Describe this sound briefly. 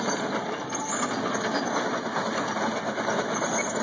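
1909 Phoenix steam log hauler running and crawling along on its tracks, a steady mechanical clatter and rush that grows gradually louder as it comes closer.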